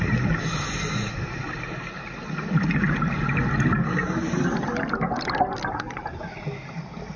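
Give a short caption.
Scuba diver breathing through a regulator underwater.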